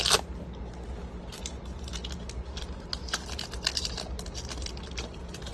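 Foil wrapper of a Topps baseball card pack crinkling and tearing in the hands as it is worked open, with a louder rip near the start and scattered crackles and ticks after. The pack is proving hard to open.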